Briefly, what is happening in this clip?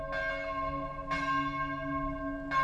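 Swinging church bells starting their full peal.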